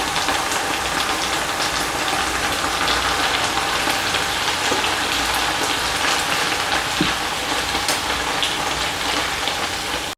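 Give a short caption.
Green beans, onion and chili stir-frying in a frying pan, with sliced meat and teriyaki sauce added later: a steady sizzle with scattered small pops and ticks.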